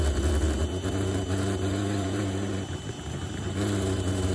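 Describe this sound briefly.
Homemade propane-fuelled pulsejet engine running with a steady, loud low buzz while an electric air pump blows into its intake.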